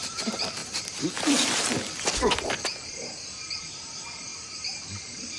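Film sound-design night-jungle ambience: crickets and other insects chirping and trilling steadily. From about one to two and a half seconds in there is a louder stretch of rustling with short vocal sounds.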